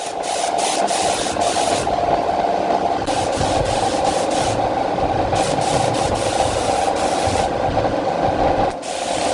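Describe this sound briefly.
Compressed-air spray gun fed from a paint pressure pot, spraying a coating onto a plywood subwoofer cabinet.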